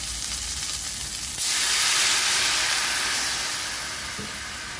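Half a cup of water poured into a hot stainless-steel frying pan holding cherry tomatoes, deglazing the browned chicken drippings. About one and a half seconds in it hits the pan with a sudden loud hiss and sizzle of steam, which slowly dies away; before that the tomatoes sizzle quietly.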